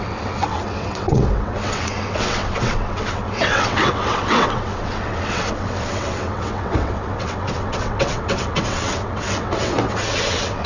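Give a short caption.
Paintbrush rubbing linseed oil and turpentine into the bare wood of an old window frame's glazing rebate, faint repeated strokes, oiling the wood so it will not draw the oil out of the putty.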